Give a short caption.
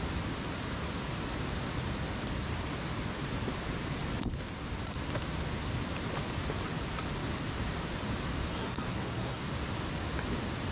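A steady rushing noise under a few sharp clicks and snaps of wood from a smoking campfire of stacked sticks.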